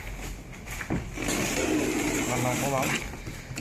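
Utility knife slitting the packing tape on a cardboard bicycle box: a couple of light knocks, then a rasp lasting about a second and a half from around the middle.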